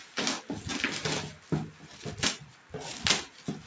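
Bubble wrap and plastic packaging crinkling and crackling in irregular bursts as it is cut and pulled off a parcel. The sharpest crackle comes a little past the three-second mark.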